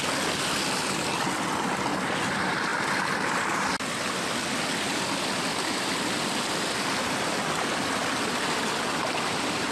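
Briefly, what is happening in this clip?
Water of a small rocky mountain stream rushing and splashing down over stones in little cascades, a steady rush.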